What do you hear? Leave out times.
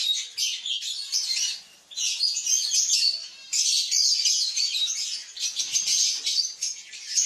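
Many lovebirds chattering together.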